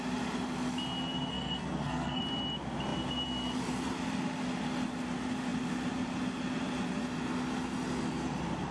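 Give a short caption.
Kubota 3.3 L four-cylinder turbo diesel of a compact track loader running steadily at a constant speed.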